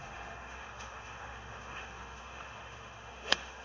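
A 5-iron striking a golf ball: a single sharp crack about three and a half seconds in, over a steady low background rumble.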